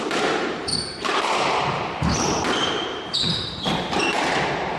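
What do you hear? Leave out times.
Squash rally: after a quiet start.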